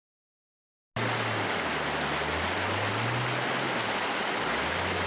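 Loud, steady rushing hiss that starts abruptly about a second in. Underneath it, a faint low engine note, from the off-road 4x4, rises and falls in pitch.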